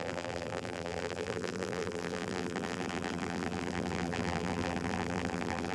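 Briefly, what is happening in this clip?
Diesel engine of a 2022 Hongyan Genlyon C500 8x4 truck idling smoothly, a steady, even hum.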